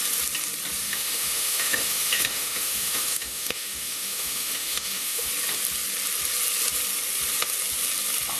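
Chopped onion and yellow pepper sizzling in olive oil in a stainless steel pan, with a wooden spoon stirring through them and a few light clicks against the pan.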